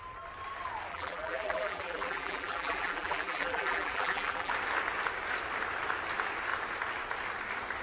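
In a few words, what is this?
applause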